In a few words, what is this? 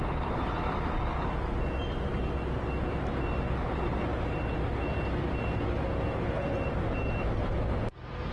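reversing alarm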